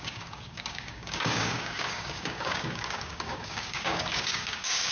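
Plastic upper cover of a Samsung ML-3310 laser printer being unhooked and lifted off the housing: a sudden scrape and clatter of plastic about one and a half seconds in, light handling noise, then a longer scraping rustle near the end.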